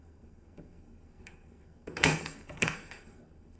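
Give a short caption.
Plastic MiniDisc cases and packaging being handled.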